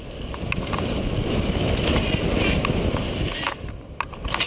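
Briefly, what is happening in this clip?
Mountain bike riding fast down a dirt trail, heard from a camera on the rider: wind rushing over the microphone and tyres rumbling on dirt, with scattered clicks and rattles from the bike over bumps.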